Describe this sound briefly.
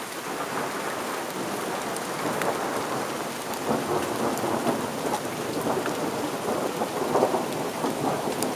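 Steady rain falling in a thunderstorm, with scattered raindrops ticking on nearby surfaces.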